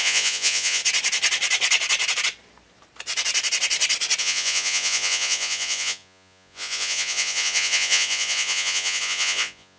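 Sandpaper rubbed briskly back and forth along a cast white metal model machine-gun barrel shroud, sanding away a casting seam. It is a rapid, even, high-pitched rasping in four runs, with three short pauses between them.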